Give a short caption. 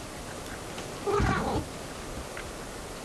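Domestic cat giving two short calls.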